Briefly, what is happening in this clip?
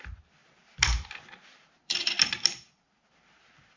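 A 15 mm spanner clinking against the steel clamp nuts of a scope mount as they are tightened, taken off and refitted a short turn at a time.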